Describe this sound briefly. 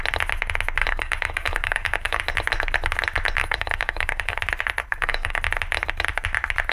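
Typing on a Leobog Hi75 mechanical keyboard with KeyGeek x MZ Y3 linear switches and XDA-profile PBT keycaps, a sound its owner calls creamy and smooth.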